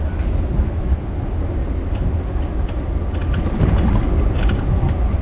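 Wind buffeting the microphone of a camera carried on a moving bicycle, a steady low rumble mixed with road noise, with a few light clicks and rattles in the second half.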